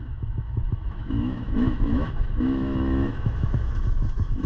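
Beta 300 RR two-stroke dirt bike engine being ridden, its note rising and falling with the throttle several times, with short knocks and clatter in between.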